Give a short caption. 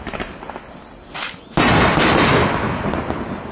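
Perfect Round P5409 nine-shot fireworks cake firing aerial shells one after another.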